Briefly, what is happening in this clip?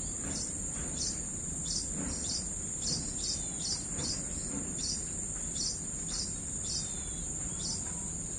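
Crickets trilling steadily at a high pitch over a low rumble of distant traffic.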